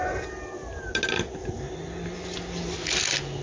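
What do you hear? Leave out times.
Wood fire crackling.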